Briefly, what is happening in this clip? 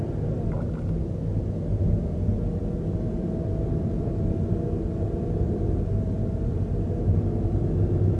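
Steady low rumble of a car driving, heard from inside the cabin.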